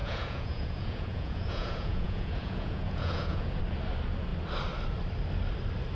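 A climber's breathing close to the microphone, one breath roughly every second and a half, over a steady low rumble of wind on the microphone.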